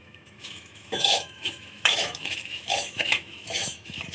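Soaked rice being spooned from a bowl into a stainless steel mixer-grinder jar: irregular clinks and scrapes of the steel spoon against the bowl and jar. They start about half a second in.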